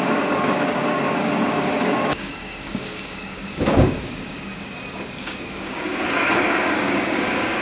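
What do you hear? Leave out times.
Bench drill press motor running steadily while a bit drills into a small block clamped in a vise.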